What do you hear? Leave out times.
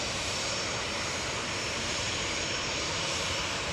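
Cessna 510 Citation Mustang's twin Pratt & Whitney PW615F turbofan engines at taxi power: a steady high whine over a rushing hiss.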